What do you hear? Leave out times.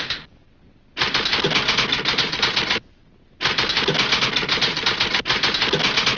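Typewriter typing in fast runs of keystrokes.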